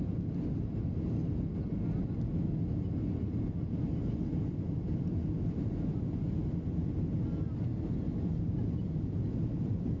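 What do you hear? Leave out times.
Cabin noise of a Boeing 737-800 climbing after takeoff: its CFM56-7B turbofans and the rushing airflow heard from a seat over the wing, a loud, steady low rumble with no breaks.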